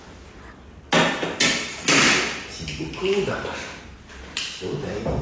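Stainless steel dog bowl knocking on a tiled floor as it is set down: three sharp clanks about a second in, the third loudest, followed by softer knocks.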